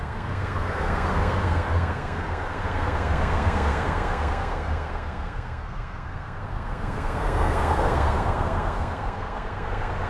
Court-St.-Étienne, Belgique - N25 à Defalque
A very dense trafic on the local highway, called N25. There's a lot of trucks !